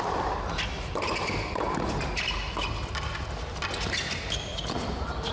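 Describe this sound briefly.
Tennis ball being struck by rackets and bouncing on a hard court in a fast doubles rally.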